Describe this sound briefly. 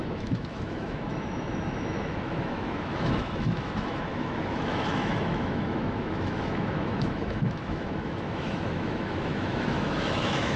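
Road traffic: a steady rumble of vehicles, with several passing cars swelling and fading one after another.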